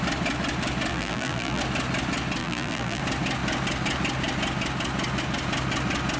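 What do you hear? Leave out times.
Two-cylinder engine of an antique John Deere tractor running steadily under load as it pulls a weight-transfer sled, its exhaust beats coming in an even, rapid rhythm.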